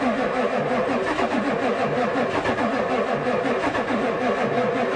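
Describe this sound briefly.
A Ford diesel truck engine being cranked over by its starter, turning over in an even rhythm without catching. It is a cold start at about 4 °C that the engine does not fire on.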